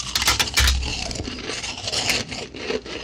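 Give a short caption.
Crushed ice being scraped and gathered by hand across a plate close to the microphone: a dense, irregular run of small clicks and crackles as the ice pieces shift and grind.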